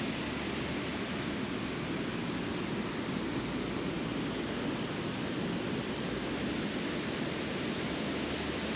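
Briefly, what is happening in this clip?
Wapta Falls on the Kicking Horse River, a steady loud roar of falling water heard up close in its mist, with a low rumble that comes and goes.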